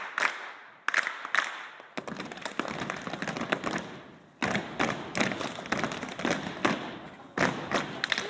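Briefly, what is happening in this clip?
A group of children doing hambone body percussion: many hands slapping and clapping together in rhythmic phrases, with short pauses between phrases.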